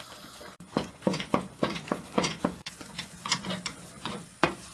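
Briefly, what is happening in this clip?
Choux pastry dough being stirred in a pot on the stove: a utensil scraping and knocking against the pot.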